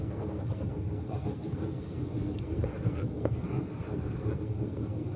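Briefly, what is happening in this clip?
Plastic stylus scratching across the pressure-sensitive screen of an LCD writing tablet as words are written by hand, with a few light clicks of the stylus against the surface.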